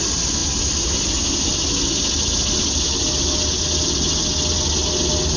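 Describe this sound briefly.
Steady high-pitched insect chorus from the surrounding summer woods, over a low rumble of wind on the microphone.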